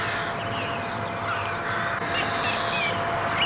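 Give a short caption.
Waterbirds calling over a steady outdoor background, with rapid runs of short repeated calls early on and scattered chirps from smaller birds later. A faint steady hum runs underneath.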